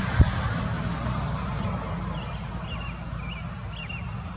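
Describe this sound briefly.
A vehicle passing over a steady low rumble of road traffic.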